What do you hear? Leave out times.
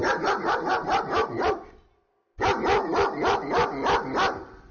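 Several different animal calls in turn: three brief chirps.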